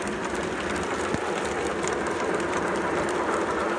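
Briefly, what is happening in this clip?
Lionel O-gauge model trains running on three-rail track.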